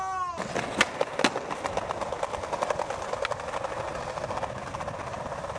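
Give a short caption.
Skateboard wheels rolling over concrete, with a few sharp clacks of the board and trucks striking the ground.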